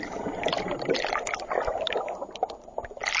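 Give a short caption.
Water bubbling and gurgling.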